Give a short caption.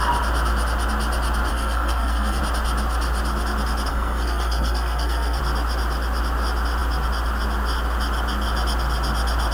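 Black marker tip rubbing and scratching on sketchbook paper in quick repeated strokes as an area is filled in solid, over a steady low hum.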